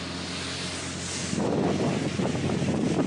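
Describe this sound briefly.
Speedboat underway at speed: a steady engine drone under a rush of wind and water spray.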